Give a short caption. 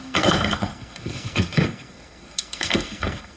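Pieces of red bell pepper dropped by hand into a food processor's clear plastic bowl, a string of irregular light knocks.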